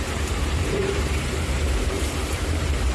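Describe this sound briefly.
Meat and julienned carrots frying in hot oil in a large plov kazan: a steady sizzle over a continuous low rumble.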